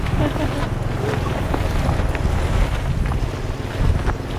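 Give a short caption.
Wind buffeting an action camera's microphone, a steady low rumble, with faint indistinct voices over it.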